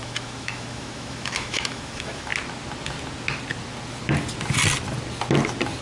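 A screwdriver, too small for the screw, working at the set screw in the plastic handle of a Bahco Laplander folding saw: scattered light clicks and taps of the tip in the screw head, then a few louder knocks and a brief scrape in the second half.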